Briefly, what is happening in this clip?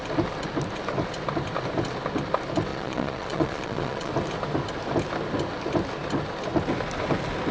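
Heavy tropical rain falling steadily, a dense hiss of drops striking the ground and flood water.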